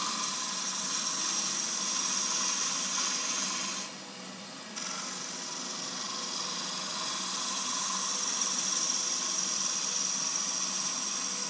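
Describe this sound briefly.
Turning tool cutting inside a thin-walled wooden goblet on a running wood lathe: a steady hiss as long ribbon shavings peel off.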